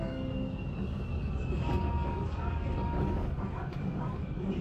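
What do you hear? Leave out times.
Ampang Line LRT train heard from inside the carriage: a steady rumble of wheels on rail with a high motor whine.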